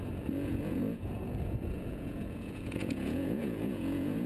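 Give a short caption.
Dirt bike engine running at low speed, its revs rising and falling over and over as the bike picks its way over rock, with occasional knocks from the rough ground.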